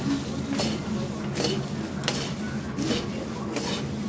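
A spoon stirring and tossing dry, fried chivda (flattened rice, peanuts and makhana) in a kadhai, in short irregular scraping strokes about once or twice a second, over a steady low hum.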